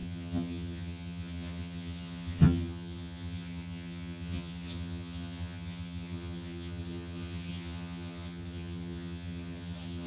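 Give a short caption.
Tap water running into a stainless steel sink while a dark baking pan with round cups is scrubbed with a sponge. The pan knocks against the sink now and then.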